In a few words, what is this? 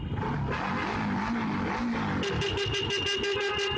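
vehicle horn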